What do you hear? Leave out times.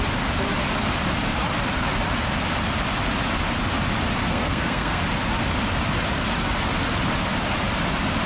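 Waterfall pouring steadily: a continuous, even rush of falling water.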